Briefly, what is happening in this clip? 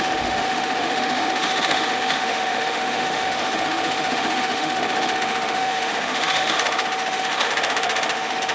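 Super 8 film projector running: a steady mechanical clatter with a constant whining tone.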